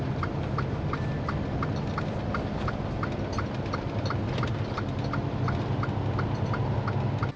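Semi truck's diesel engine droning steadily in the cab at highway speed, with a turn signal ticking evenly about two and a half times a second. Both cut off suddenly about a second before the end.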